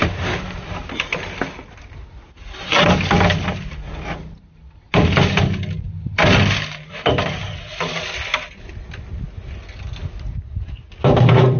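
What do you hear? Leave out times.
Pieces of scrap metal being thrown and dropped onto a pile: a run of irregular clanks and clatters.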